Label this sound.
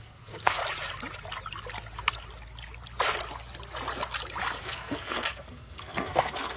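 water splashing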